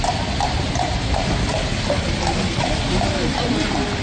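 Horse's hooves clip-clopping on wet cobblestones as a horse-drawn carriage passes, about three even strikes a second, over a steady hiss of rain and wind.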